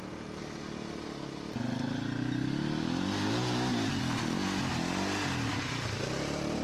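Quad bike (ATV) engines running. The note is steady at first, then about one and a half seconds in it turns louder and revs up and down repeatedly as the quads are ridden over a muddy dirt track.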